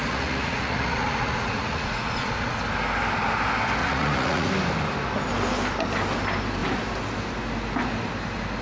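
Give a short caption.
Junttan PM 23 LC piling rig running, its diesel engine and hydraulics giving a steady drone that swells louder a few times.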